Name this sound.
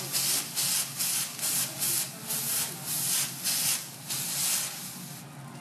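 griddle wiping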